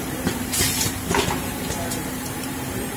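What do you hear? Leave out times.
SCARA robot automatic screwdriving machine running over a steady hum.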